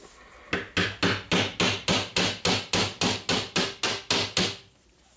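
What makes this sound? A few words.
hammer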